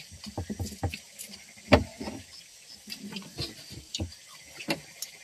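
People eating with their bare hands from rice, salted fish and greens on banana leaves: scattered small clicks and crackles of fingers working the food on the leaves, and chewing. One sharp knock comes about one and a half seconds in, and a fainter one about four and a half seconds in.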